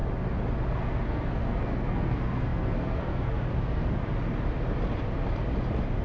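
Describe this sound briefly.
Car driving at a steady speed.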